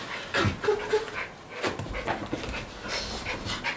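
Schipperke dog panting during a bout of high jumping, with scattered short knocks from the jumps and landings.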